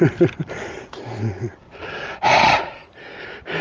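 A man laughing in a few short falling bursts, then loud gasping breaths as he catches his breath, out of breath from an exhausting run.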